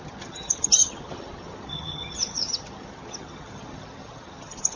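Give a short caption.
Small songbird chirping.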